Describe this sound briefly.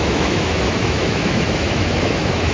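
Fast mountain river rushing over boulders in white-water rapids, a loud, steady rush of water with no breaks.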